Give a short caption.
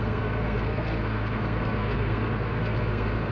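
John Deere six-cylinder diesel tractors with open straight-pipe exhausts, running under load across several shots. First comes the engine of a tractor pulling a loaded tri-axle trailer, its pitch shifting.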